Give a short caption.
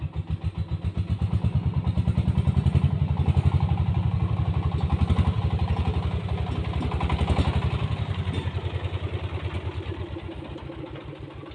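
24 hp diesel engine of a homemade dump truck chugging under a heavy load of soil as the truck drives along, its firing pulses distinct and evenly spaced.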